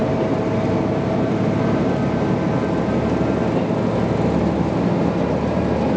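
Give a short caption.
Inside a KiHa 200 diesel railcar under way: the diesel engine runs steadily under the rumble of the wheels on the rails.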